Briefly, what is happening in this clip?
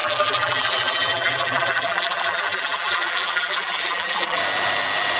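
Electric hand drill mounted in a homemade plywood drill press, switched on suddenly and running at a steady speed with a spade bit.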